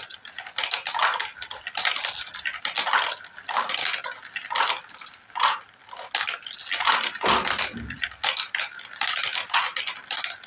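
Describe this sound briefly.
Glass marbles rolling and clattering down a plastic marble-run track: a rapid, irregular string of small clicks and rattles as they tumble through the chutes and steps.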